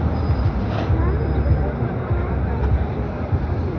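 City street traffic noise: a steady low hum of vehicle engines, with people's voices in the background.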